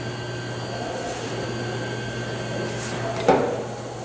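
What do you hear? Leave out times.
A large truck engine air filter element handled and pushed into its plastic air cleaner housing.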